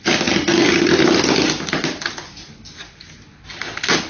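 Scissors slitting the packing tape along a cardboard box's seam, a loud rasping cut lasting about a second and a half, followed by quieter scraping of cardboard. A sharp click near the end.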